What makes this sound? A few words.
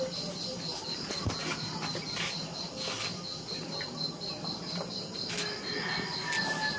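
cricket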